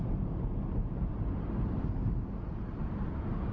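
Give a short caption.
Road noise inside a moving car: a steady low rumble of tyres and engine, with no distinct events.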